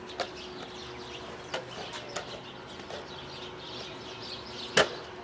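Skateboard on Slimeball urethane wheels rolling along a concrete sidewalk, a steady rolling hiss broken by sharp clacks as the wheels cross the sidewalk joints, the loudest about five seconds in.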